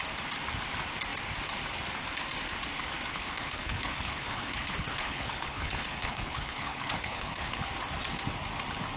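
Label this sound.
model train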